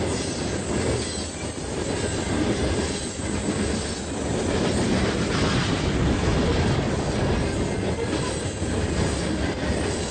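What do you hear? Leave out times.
CSX freight train of covered hopper cars rolling past close by: a steady rumble of steel wheels on rail, with clacking as wheelsets cross rail joints and a thin high wheel squeal over it.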